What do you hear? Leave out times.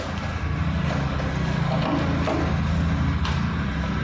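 Clicks and knocks of a power plug and cable being handled at a vacuum-pump trolley, over a steady low hum.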